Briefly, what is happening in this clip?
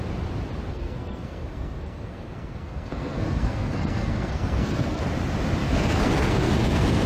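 Ocean surf washing in and out, rising and falling in swells.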